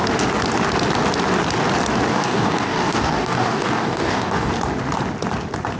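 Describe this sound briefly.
A large congregation applauding.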